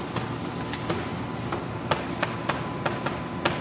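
Chalk writing on a blackboard: an irregular series of about ten sharp taps as the letters are struck out by hand.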